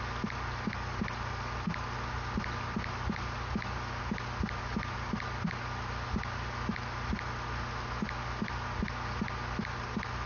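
Small water plinks in an aquarium setup, unevenly spaced at about two to three a second, over a steady low pump hum.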